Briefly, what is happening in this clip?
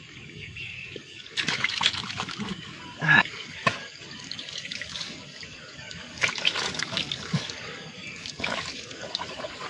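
Water trickling from a garden hose onto the ground.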